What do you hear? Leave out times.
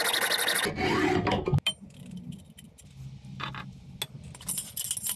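Rasping, rubbing hand-tool strokes on a square steel tube clamped in a bench vise, coming in several separate spells.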